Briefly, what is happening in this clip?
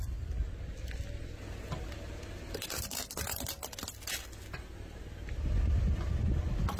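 A car tyre rolling slowly over small plastic and candy objects on asphalt, crushing them.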